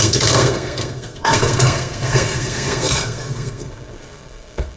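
Glass baking dish set onto an oven's wire rack and slid in, scraping and clinking against the metal bars, with a couple of sharp knocks about one and a half seconds in.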